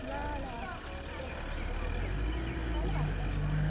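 Low, steady engine rumble of a motorcycle idling or rolling slowly on a dirt road, with faint voices in the background in the first second.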